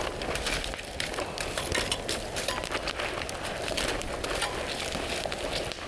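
Wood campfire crackling, with many sharp pops over a steady hiss.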